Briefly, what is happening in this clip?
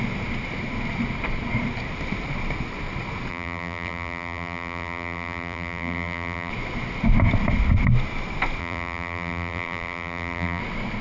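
Kayak moving down a calm river: a steady low rush of water around the hull and paddle.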